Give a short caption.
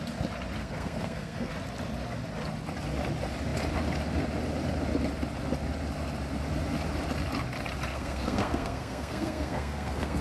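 Nissan Pathfinder R51's engine running at low revs, its pitch stepping up and down as it pulls the SUV over a rocky track. Mud-terrain tyres crunch and knock on the rocks.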